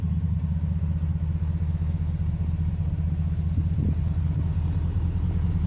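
The 6.7-litre Power Stroke V8 turbodiesel of a 2011 Ford F-350 idling as a steady low rumble.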